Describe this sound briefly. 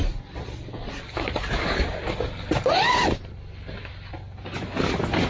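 Gear being handled and set down on a packed-snow floor.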